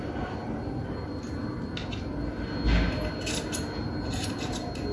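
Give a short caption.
Soldering work on a fan's push-button control board: scattered small clicks and taps of the tools and board being handled, over a steady background hum.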